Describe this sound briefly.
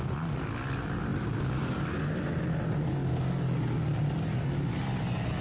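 Motocross dirt bike engines running hard on a dirt track, a steady buzzing drone whose pitch rises and falls as the riders work the throttle.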